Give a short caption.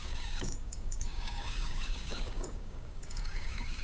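Fishing reel being cranked to retrieve a lure.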